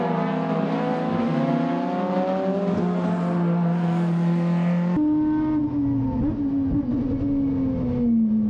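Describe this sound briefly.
Toyota AE86 race car's four-cylinder 4A-G engine running hard on track.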